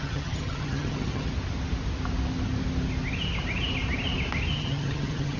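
A songbird calling a quick run of four or five chirped notes about three seconds in, with one sharp click partway through, over a steady low background rumble.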